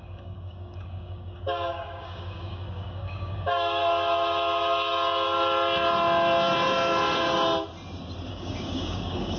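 Union Pacific locomotive's air horn, sounding as a chord: a short blast about two seconds in, then a long blast of about four seconds, the closing short-long of a grade-crossing warning. Under it the diesel engine rumbles, and near the end the noise of the train passing close by takes over.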